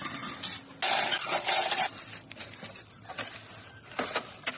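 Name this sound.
brick rubble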